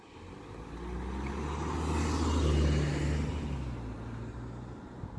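A road vehicle passes close by: its engine and tyre noise swell over about two seconds, peak near the middle, then fade away.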